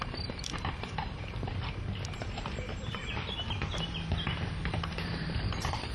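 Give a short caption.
Horse hooves clopping: a run of sharp, irregularly spaced hoofbeats.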